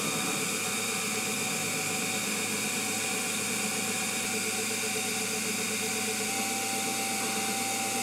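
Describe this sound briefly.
Unimat miniature drill press running, its belt-driven motor giving a steady whir and hum as a small bit drills spoke holes in a metal ring held in a vise.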